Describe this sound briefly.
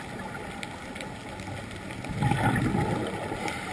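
Scuba diver's regulator breathing underwater.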